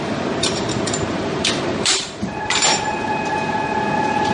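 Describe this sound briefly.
Metallic clicks and clanks from a 2001 Komori Lithrone L428 offset press as the plate clamps and plate are handled at the plate cylinder during a plate change, over a steady machine hum.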